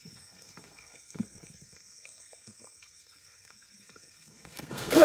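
Night insects shrilling steadily in several high tones over near-quiet, with a few faint rustles and a click about a second in. About four and a half seconds in comes a sudden loud crash and rustle through brush and leaf litter as a man lunges to grab a frog, with a voice calling out.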